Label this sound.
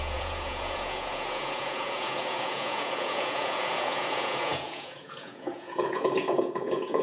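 water tap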